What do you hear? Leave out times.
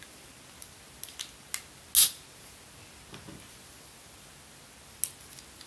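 Plastic Lego pieces clicking as they are handled and pressed together.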